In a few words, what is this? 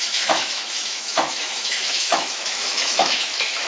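footsteps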